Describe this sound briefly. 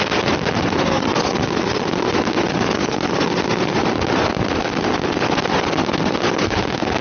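Dense, steady crackle of many firecrackers going off all around, their pops merging into a continuous din, with wind buffeting the microphone.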